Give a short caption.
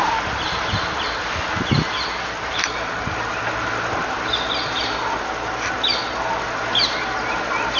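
Birds calling.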